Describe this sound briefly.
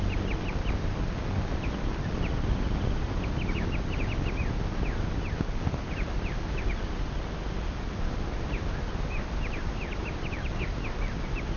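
Steady hiss and low rumble of a worn 16mm optical film soundtrack.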